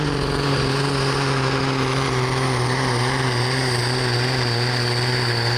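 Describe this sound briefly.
Pulling truck's engine revving hard and held at high revs under load as it drags the sled.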